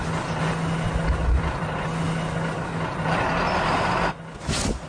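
Truck engine running with a steady hum, cutting off about four seconds in, followed by a brief whoosh.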